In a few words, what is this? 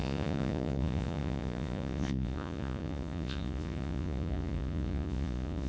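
train door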